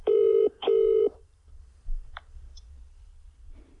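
Australian telephone ringback tone through a phone's speaker: one double ring, two short buzzing tones in quick succession, as the called number rings out.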